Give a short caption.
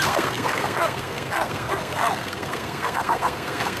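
Gulls calling repeatedly over the steady rush of a shallow river.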